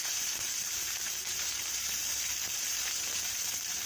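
Hot oil sizzling steadily in a kadai as a tempering of mustard seeds, urad dal, sliced green chillies and curry leaves fries, with an occasional small pop.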